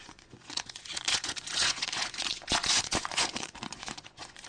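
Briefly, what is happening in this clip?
The foil wrapper of a hockey card pack being torn open and crinkled by hand.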